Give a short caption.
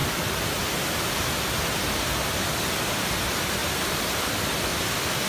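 Muddy flash flood carrying branches and brush pouring over a rock ledge: a steady, unbroken rush of water.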